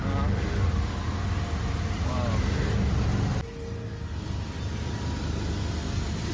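Auto-rickshaw running along a road, its engine and road noise heard from inside the open cabin as a steady low rumble. The rumble drops suddenly about halfway through.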